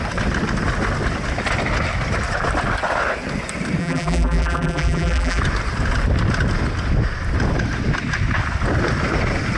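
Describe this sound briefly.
Wind buffeting the microphone over the rumble and rattle of a mountain bike riding down a rough trail.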